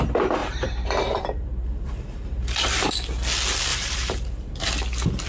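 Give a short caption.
Metal doorknobs and door hardware clinking and clanking as they are handled and set down in a cardboard box.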